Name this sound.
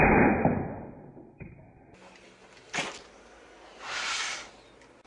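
air rifle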